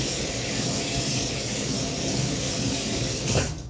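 Kitchen tap running water into a plastic colander in the sink, rinsing peeled shrimp. It turns on just after the start and shuts off about three and a half seconds in.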